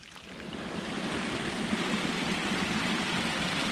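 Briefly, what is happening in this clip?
Mountain stream rushing.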